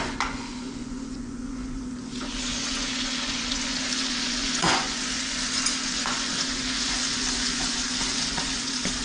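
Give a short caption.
Food sizzling in hot oil in a frying pan, with stirring.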